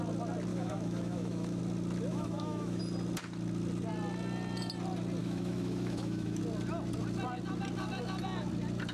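Portable fire pump's engine running steadily at a constant speed, with people shouting over it. A single sharp click sounds just before three and a half seconds in.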